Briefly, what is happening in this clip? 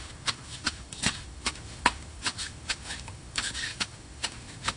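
Pestle pounding red chillies, garlic and salt in a stone mortar.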